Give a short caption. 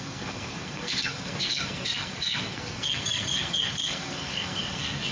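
Birds chirping.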